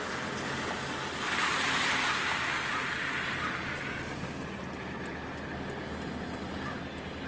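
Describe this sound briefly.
Car tyres hissing on a wet, slushy road, heard from inside the moving car.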